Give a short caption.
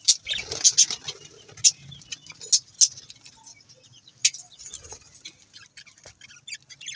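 A flock of budgerigars chirping and chattering in short, high, irregular bursts.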